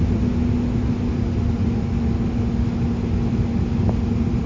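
Steady machine drone: a constant hum over a low rumble, with no change in level.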